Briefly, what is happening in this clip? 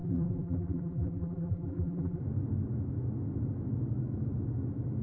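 Steady low rumble of a car driving along a city street, its engine and tyre noise heard from inside the cabin.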